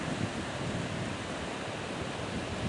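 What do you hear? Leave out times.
Surf washing in on a sandy beach as a steady rushing noise, with wind buffeting the microphone.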